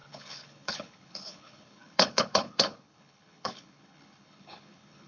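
A plastic spatula scraping and knocking against a stainless steel wok as garlic prawns are stir-fried, with a faint sizzle underneath. A quick run of four sharp knocks a little over one and a half seconds in is the loudest part, and one more knock follows about a second later.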